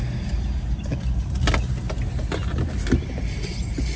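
Car power window being lowered, over a steady low rumble, with a few faint clicks.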